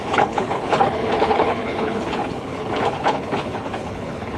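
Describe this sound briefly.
Bicycle rolling over a brick sidewalk: a steady rattle and hum from the tyres and bike parts.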